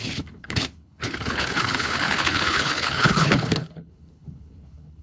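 Small plastic toy garbage trucks rolling down a wooden board: a few clicks and clatters, then a dense whirring rattle of wheels on wood for about three seconds that cuts off as they stop.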